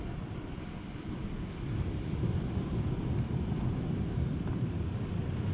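Wind rumbling on the microphone over a steady rush of the sea, getting a little louder about two seconds in.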